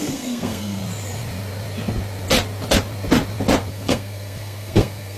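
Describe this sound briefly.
Canister vacuum cleaner running with a steady whine, with several sharp knocks as its hose and wand are handled.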